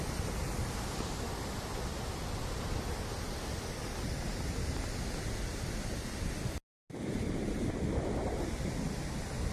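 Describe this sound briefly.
Bharachukki Falls in full flood: a loud, steady rush of heavy falling water, with wind on the microphone.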